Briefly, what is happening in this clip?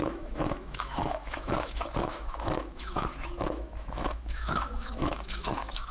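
Ice being crunched and chewed between the teeth close to a clip-on microphone.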